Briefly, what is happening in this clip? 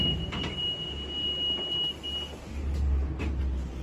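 Trolleybus door warning tone.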